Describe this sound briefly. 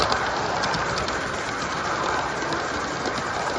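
Large-scale live steam locomotives running past on a garden-railway track.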